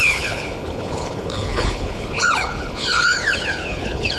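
Dolphins whistling underwater: a run of short whistles that arch up and sweep down in pitch, one at the start, a cluster in the middle and one near the end, over a steady background hiss.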